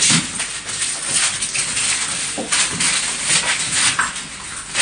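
A litter of six- to seven-week-old Doberman puppies in a playpen, making scattered short whines and yelps.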